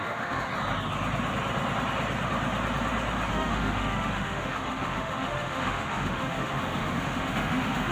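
Heavy truck's diesel engine running steadily as the truck moves off slowly.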